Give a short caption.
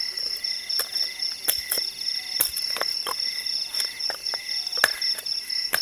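Steady night chorus of insects.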